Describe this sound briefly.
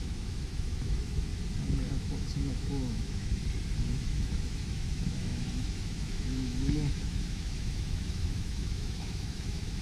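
Steady hiss and low rumble of a large indoor terminal's ambience, with faint voices of people talking a few times.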